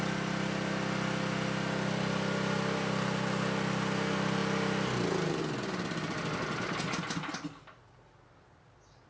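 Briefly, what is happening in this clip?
Honda GX200 single-cylinder four-stroke engine on a long-tail mud motor running steadily.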